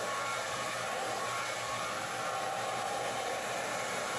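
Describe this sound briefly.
Handheld hair dryer with a comb attachment running steadily as it blows out natural hair: an even rush of air with a steady high whine.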